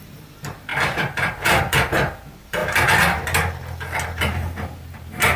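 Metal sliding, scraping and clunking as the portable bandsaw sawmill's parts are worked by hand, in two stretches of a second or two, with a low hum under the second and a sharp click near the end.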